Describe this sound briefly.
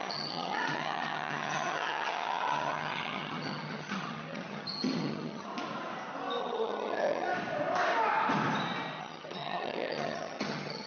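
Basketball game in a gym: a ball dribbling on the hardwood floor, many short sneaker squeaks, and players and spectators shouting, echoing in the large hall.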